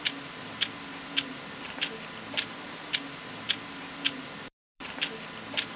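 Steady, even ticking, a little under two ticks a second, over a faint steady hum; the sound cuts out briefly about four and a half seconds in, then the ticking carries on.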